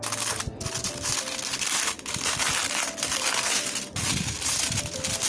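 Clear plastic wrapping being pulled and peeled off a photobook, crinkling and crackling in a rapid, irregular run.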